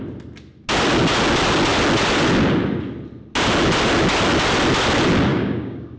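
IWI Tavor TS12 12-gauge semi-automatic bullpup shotgun fired in quick strings of about three shots a second. A string is just ending as the clip opens, and two more begin about a second and a half and about three and a half seconds in. Each string dies away in a long echo.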